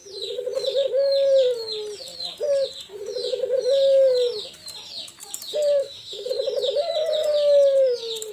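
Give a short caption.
Caged ringneck dove (Barbary dove) cooing steadily.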